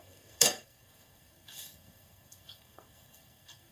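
A metal spoon clinking twice against a stainless steel pot while scooping cream, the second clink the loudest, followed by a soft scrape and a few faint taps.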